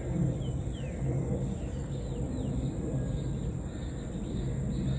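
Evening outdoor ambience: a steady high-pitched insect trill, with a few short, falling bird chirps in the first couple of seconds, over a low background rumble.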